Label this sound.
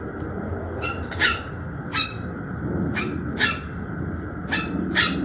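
parrot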